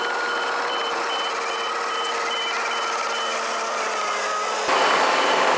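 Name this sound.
bulldozer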